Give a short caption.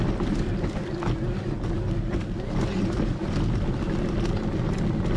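Steady wind buffeting the microphone over a low, continuous rumble of wheels rolling along a dirt forest trail, with faint scattered ticks from the ground.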